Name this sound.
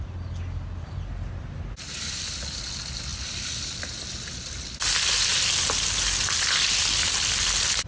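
frying fish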